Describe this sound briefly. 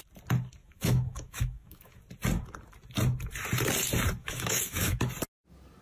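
Hand pressing and stretching clear blue slime, making a loud, dense run of wet clicks and pops.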